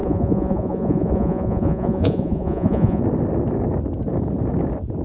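Wind buffeting the microphone in a loud, steady rumble, with one sharp crack about two seconds in: a plastic wiffle ball bat hitting the ball.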